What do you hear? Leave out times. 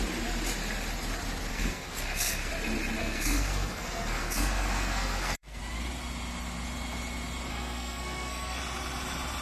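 Diesel engine of an XCMG LW300KV wheel loader running and revving up and down as it works, with a heavy truck's engine alongside.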